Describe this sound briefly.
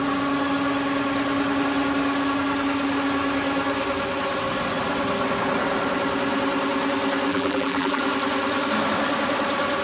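Multi-head sleeping bag quilting machine running, its row of sewing heads stitching straight lines through fabric and batting: a steady mechanical hum with several held tones over a dense, fast chatter.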